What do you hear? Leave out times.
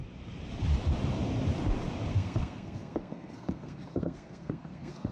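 Atlantic surf breaking and washing up the beach.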